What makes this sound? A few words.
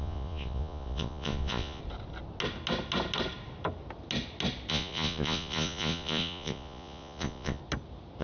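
hammer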